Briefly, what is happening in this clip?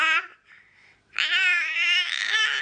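An infant laughing and squealing in several high-pitched bursts with short pauses between them.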